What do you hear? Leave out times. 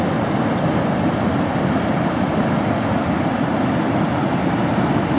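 A shallow, fast-flowing river rushing over rocks and boulders: a steady rush of water.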